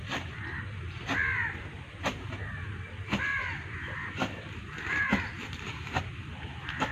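A crow cawing four times, one harsh call about every two seconds, with sharp clicks between the calls.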